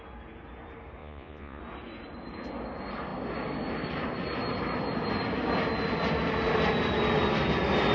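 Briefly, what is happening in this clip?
Embraer Phenom 300 business jet's twin turbofans flying over.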